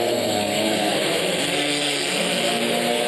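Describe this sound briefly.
Minimoto's small two-stroke engine racing at high revs, the pitch climbing and falling as the throttle is opened and eased through the corners.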